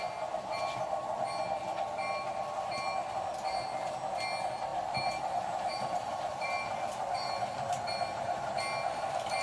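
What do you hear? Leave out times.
Sound-equipped Flyer Chief Baldwin diesel switcher, an S-gauge model train, running with a string of freight cars.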